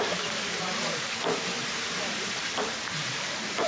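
Table tennis rally: a ping-pong ball's sharp ticks off paddles and table, four of them about a second and a quarter apart, over a steady hiss.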